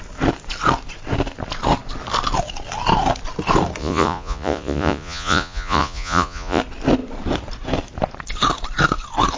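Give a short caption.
A person biting and chewing ice.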